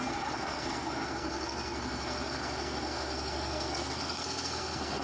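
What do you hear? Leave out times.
Heavy diesel engine of an earth-moving machine running steadily, with scattered metal clanks and rattles.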